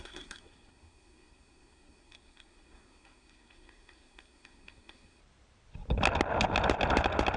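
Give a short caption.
Paintball markers firing.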